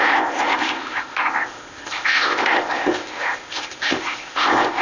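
A long metal ladle stirring beef, sliced shallots and water in a large metal cooking pot, with uneven sloshing, scraping strokes and a few sharp knocks of metal on the pot.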